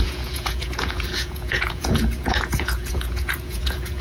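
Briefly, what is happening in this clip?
A cat eating from a small ceramic bowl: faint, irregular wet clicks of licking and chewing as it cleans out the last of its food.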